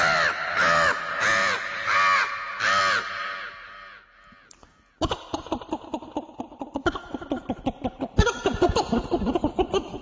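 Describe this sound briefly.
A man's voice mimicking a crow.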